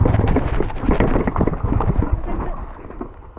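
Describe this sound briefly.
Royal Enfield Himalayan's single-cylinder engine running with the throttle opened and closed as the loaded bike slithers along a muddy edge.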